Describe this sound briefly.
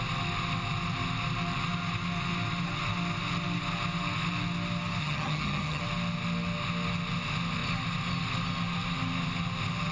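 Flex-wing microlight's engine running steadily at cruise, mixed with heavy wind rush on the onboard camera microphone; the sound cuts in abruptly.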